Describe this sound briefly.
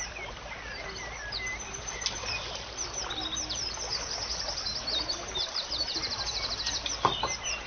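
Many small birds chirping and trilling in quick repeated phrases over a steady hiss like running water, with a few faint knocks.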